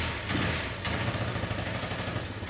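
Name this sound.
motorcycle engine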